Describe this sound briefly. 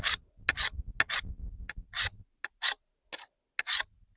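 A small axe's blade being sharpened on a steel rod.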